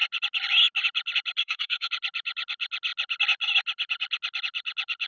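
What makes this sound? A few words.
kingfisher chick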